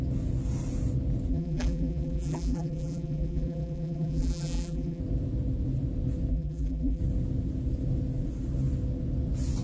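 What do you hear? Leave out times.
Colored pencil shading on a coloring book page: brief, scratchy strokes come about half a dozen times. A steady low hum runs underneath.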